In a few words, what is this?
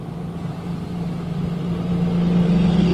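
engine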